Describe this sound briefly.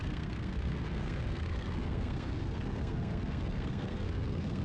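Racing kart engines running at speed during a race, with steady wind noise on the microphone.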